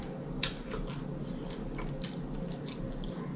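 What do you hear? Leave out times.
A person eating air-fried chicken close to the microphone: biting and chewing.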